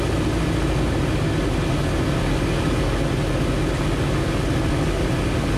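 Piston engine and propeller of a CubCrafters nosewheel X-Cub running steadily at approach power, heard from inside the cockpit as a constant low drone with airflow noise.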